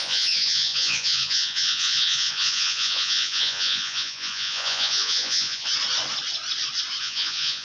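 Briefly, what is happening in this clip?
A dense, steady, high-pitched chorus of birds chirping and calling in a fruiting banyan tree, with a few separate chirps standing out.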